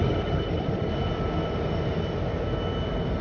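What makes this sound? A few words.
train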